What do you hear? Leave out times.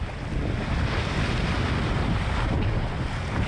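Wind buffeting the microphone of a kayak's deck-mounted action camera, with sea water rushing and splashing along the hull as the sea kayak rides rough waves.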